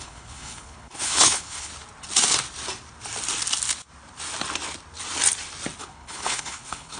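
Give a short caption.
Hands squeezing and kneading slime, with many sharp pops and crackles of trapped air bursting.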